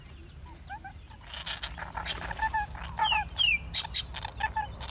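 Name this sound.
bird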